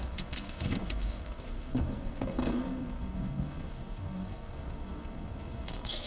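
Car cabin noise picked up by a dashcam: a low steady rumble as the car slows to a stop, with scattered clicks and a short thump about one and a half seconds in, and a brief hiss near the end.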